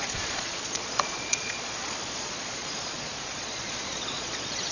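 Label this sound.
insect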